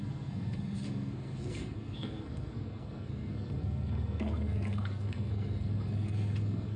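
Engine oil being poured from a red metal measuring jug through a plastic funnel into a can: a faint trickle and a few knocks of the jug, over the steady low hum of a running engine that grows louder about halfway through.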